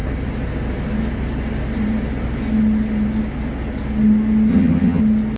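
Road vehicle cabin noise heard from inside: a steady low engine and road rumble, with a steady mid-pitched hum that comes in twice. The sound changes abruptly just before the end.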